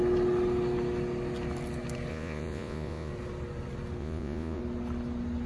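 Caterpillar 930M wheel loader's diesel engine idling steadily. A higher tone in the sound fades about one and a half seconds in, while a lower steady hum carries on.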